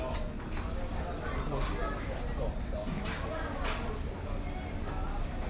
Linsen S. Rd., Taipei City - In the restaurant
In the restaurant
Binaural recordings